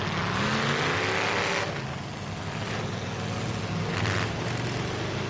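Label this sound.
truck engine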